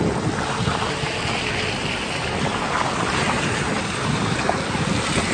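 Steady rushing road noise from a vehicle driving on wet pavement: tyres hissing on the soaked road, with wind buffeting the microphone.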